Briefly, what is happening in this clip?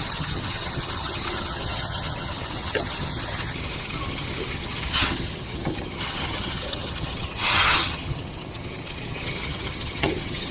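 Diced cucumber, bell peppers and tuna sizzling steadily in a hot stainless steel skillet as they are stirred with a spatula.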